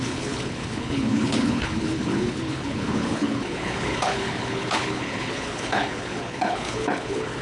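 Cleaver chopping on a cutting board: five sharp strikes about a second apart, starting about halfway in, over steady background noise.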